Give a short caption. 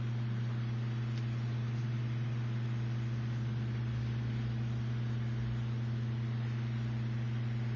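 Steady low mechanical hum with an even hiss over it, holding the same pitch and level throughout.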